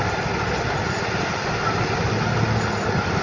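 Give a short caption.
Diesel engine of a small Komatsu crawler dozer running steadily as it works its blade among stone fill, mixed with the diesel engine of a loaded dump truck.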